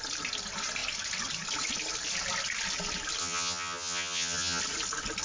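Kitchen tap running steadily, its water splashing into a ceramic sink.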